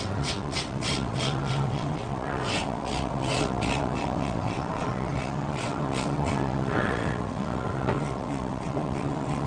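Edwin Jagger double-edge safety razor with a Kai blade scraping stubble through shaving lather in short quick strokes, about three a second, thinning out near the end.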